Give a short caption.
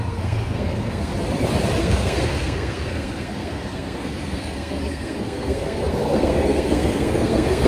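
Union Pacific manifest freight train's cars rolling past close by.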